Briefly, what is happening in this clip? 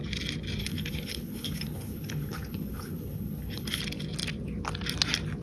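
Cat eating dry kibble, with irregular crunches and clicks as it chews, over a low steady hum.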